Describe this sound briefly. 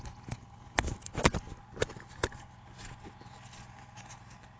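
Handling noise of a small camera being set up by hand: irregular knocks and clicks, in clusters, over a faint steady hum.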